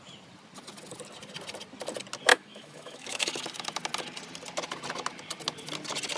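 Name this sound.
toothbrush scrubbing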